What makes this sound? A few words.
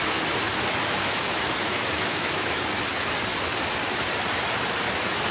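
waterfall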